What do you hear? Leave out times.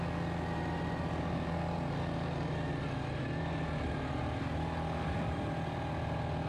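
ATV engine running as the quad is ridden along a trail at a steady pace. The engine note mostly holds level, with small dips and rises as the throttle is eased and opened again.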